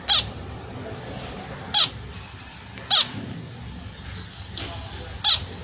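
Caged zebra finches giving five short calls at intervals of about one to two seconds, each call dropping slightly in pitch.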